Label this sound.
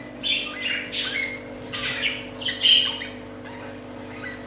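budgerigar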